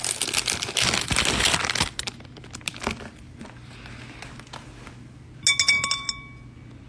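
Crinkling of packaging being handled for about two seconds, then quieter handling noise; about five and a half seconds in, a sharp clink of a glass or metal object that rings briefly with a few clear tones.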